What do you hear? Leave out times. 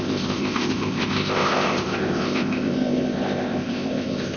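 Scrap-yard grapple crane's engine and hydraulics running under load, the pitch stepping up and down as the boom works, with a few sharp clanks of scrap metal.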